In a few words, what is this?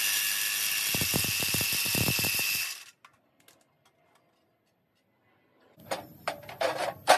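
hand tools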